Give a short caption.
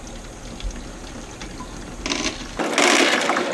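Aquarium siphon hose sucking sand and water out of a fish tank and draining it into a bucket.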